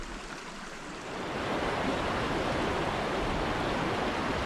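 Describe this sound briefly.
Rushing mountain stream, a steady hiss of water.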